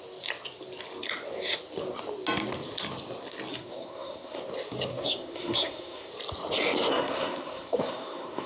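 A person chewing a mouthful of rice and chicken curry, with wet mouth smacks and small clicks, while fingers mix rice into the gravy on a plate. A louder wet burst comes about six and a half seconds in.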